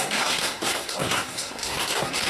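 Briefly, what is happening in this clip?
Airsoft gunfire.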